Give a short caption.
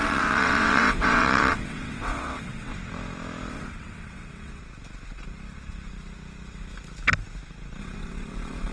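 Dirt bike engine being ridden along a trail, opening up in several rising-and-falling bursts of throttle with lower running between them.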